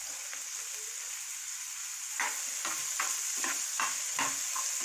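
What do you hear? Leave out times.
Chopped onions sizzling steadily in hot oil in a frying pan.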